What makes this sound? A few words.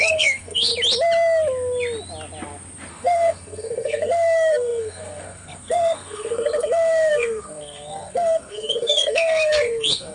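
dove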